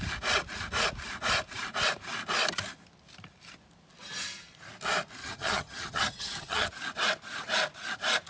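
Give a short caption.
Hand saw cutting through a wooden board in quick, even back-and-forth strokes.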